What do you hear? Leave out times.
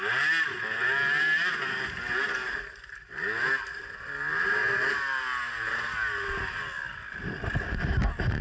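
Enduro dirt bike engine revving up and down again and again as it is worked up a steep, rutted climb.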